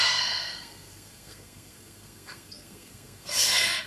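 A woman's sigh: a long breathy exhale that fades away over the first second, followed by near silence and a short breathy rustle near the end.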